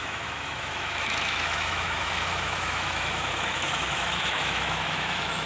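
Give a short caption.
Diesel tractor engine running, first at a lower level with an excavator's diesel working nearby.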